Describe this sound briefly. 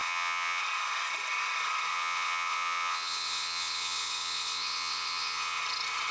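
Sieg SX2P mini mill running, its small end mill cutting a slot in a brass crosshead.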